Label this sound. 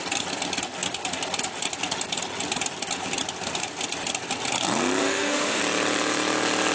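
drag car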